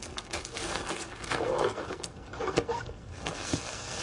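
Christmas wrapping paper crinkling and tearing as a present is unwrapped by hand, in short irregular rustles.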